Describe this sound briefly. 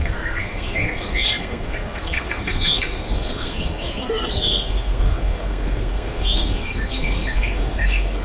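Several nightingales singing at once: quick runs of repeated notes and short trills mixed with scattered chirps, continuing without a break.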